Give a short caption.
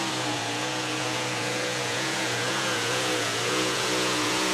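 Competition pulling vehicle's engine at full throttle during a pull.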